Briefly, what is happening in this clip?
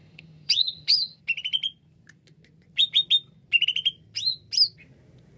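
Greater green leafbird (cucak ijo) singing hard.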